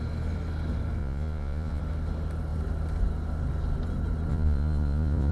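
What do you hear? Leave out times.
A car being driven on the open road, heard from inside the cabin: a steady low drone of engine and tyre noise.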